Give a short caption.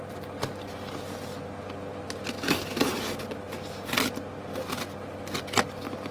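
Utility knife cutting through the packing tape and cardboard of a shipping box, with scattered sharp clicks and scrapes and cardboard tearing.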